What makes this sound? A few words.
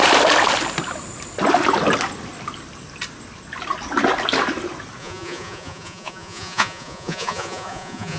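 fish splash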